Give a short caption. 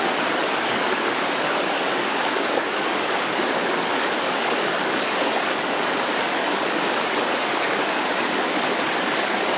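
Shallow, fast-flowing river rushing and babbling over stones, a steady, unbroken water noise.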